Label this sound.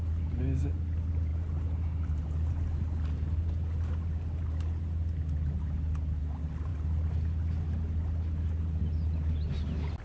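engine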